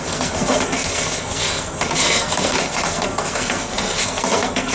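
A metal ladle stirring boiling tomato soup in a stainless steel pot, with light, irregular clinks and scrapes of metal on metal over the bubbling of the soup.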